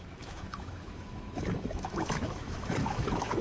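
Small waves lapping and slapping irregularly against a plastic kayak hull, busier from about one and a half seconds in, over a low rumble of wind on the microphone.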